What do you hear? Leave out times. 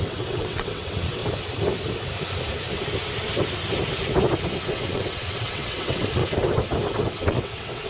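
A 1991 Corvette's L98 5.7-litre V8 idling steadily.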